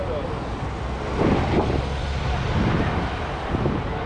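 Wind rumbling steadily on a handheld action camera's microphone outdoors, with indistinct voices of people nearby about one and a half seconds in.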